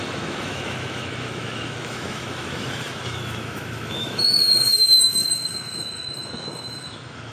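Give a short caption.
Motorcycle on the move: a steady engine hum under road and wind noise.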